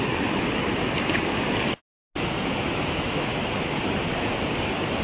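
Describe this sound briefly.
Steady rush of a fast-flowing river current over rapids.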